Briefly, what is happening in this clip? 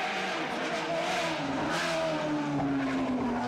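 Ferrari 360 N-GT race car's Michelotto-tuned 3.6-litre Ferrari F131 V8, naturally aspirated and revving to 9,500 rpm.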